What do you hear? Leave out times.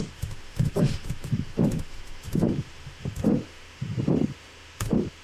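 Typing on a computer keyboard.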